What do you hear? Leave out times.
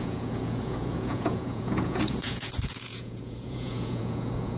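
Small metal clicks and clinks of a screwdriver working the mounting screws out of a laser printer's formatter board against its sheet-metal chassis.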